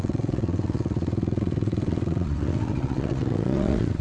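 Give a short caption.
Suzuki LTR 450 quad's single-cylinder four-stroke engine running steadily at cruising revs, briefly revving up a couple of times.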